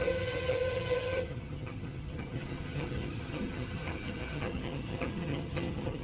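Andrew Barclay 0-6-0 saddle tank steam locomotive heard from its footplate: its steam whistle holds one steady note that stops about a second in. After that the engine runs on with a low running noise and frequent clicks of the wheels over the rails.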